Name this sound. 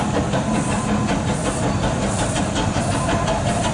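steam locomotive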